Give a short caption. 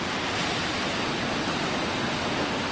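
Plasser & Theurer RMW 1500 ballast cleaning machine at work: a steady, dense rushing and rattling of crushed ballast stone pouring through its excavating chain and conveyors.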